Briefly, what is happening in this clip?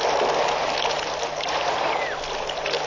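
African elephants drinking and wading at a waterhole: continuous sloshing, trickling and splashing water with small crackles throughout, over a steady low hum.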